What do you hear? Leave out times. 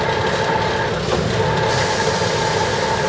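Railway shunting move: a diesel shunting locomotive running and the steam locomotive E2 1180 being pushed slowly along yard track.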